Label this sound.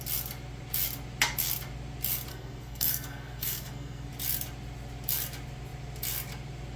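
ratchet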